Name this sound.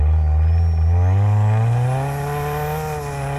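car engine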